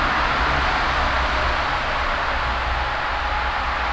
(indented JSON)
{
  "title": "Brück, Köln, Deutschland - Refrath, footway tunnel under highway A4",
  "date": "2013-07-18 15:00:00",
  "description": "Inside another narrow footway tunnel underneath the highway A4. The sound of the constantly passing by traffic that is resonating inside the concrete tube.\nsoundmap nrw - social ambiences and topographic field recordings",
  "latitude": "50.95",
  "longitude": "7.11",
  "altitude": "82",
  "timezone": "Europe/Berlin"
}